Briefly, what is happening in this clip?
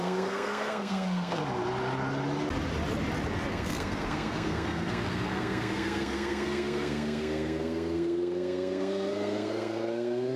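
Several cars' engines revving and accelerating as they pull away one after another, the engine note repeatedly climbing and dropping back.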